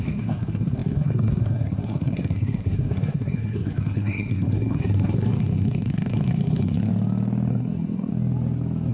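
Street traffic: a vehicle engine running close by, its pitch rising and falling during the second half, with voices in the background.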